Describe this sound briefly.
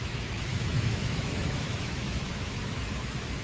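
Thunderstorm.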